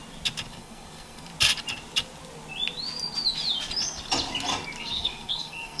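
Small birds chirping in the background: short chirps that rise and fall in pitch, coming thick from about three seconds in. Over a low steady hum there are a few sharp clicks and knocks, the loudest about one and a half seconds in.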